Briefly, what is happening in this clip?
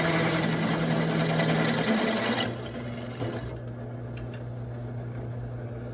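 Drill press running with its bit cutting through a steel bar. A steady motor hum.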